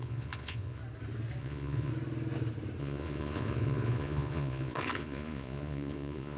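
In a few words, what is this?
fuse box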